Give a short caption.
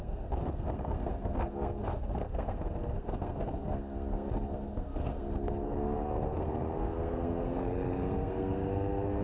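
BMW R1200GS Adventure's boxer twin running through an SC Project GP aftermarket exhaust at highway speed, under heavy wind noise.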